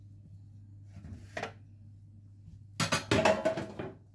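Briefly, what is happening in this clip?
Kitchenware being handled as baked börek pastries are moved from a metal baking tray to a wooden plate: scattered light knocks and clinks.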